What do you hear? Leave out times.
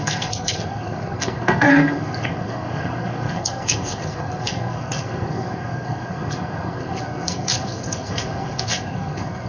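A small kitchen knife scraping and picking the papery skins off shallots: a run of faint, irregular crackles and scrapes.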